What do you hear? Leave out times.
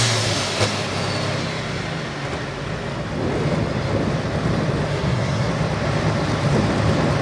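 International Harvester Pro Farm pulling tractor's diesel engine running flat out under full load as it drags the sled.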